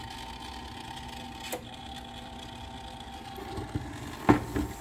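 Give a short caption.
Unicolor Uniroller Model 352 motor base running with a steady hum, turning a Cibachrome processing drum on its rollers.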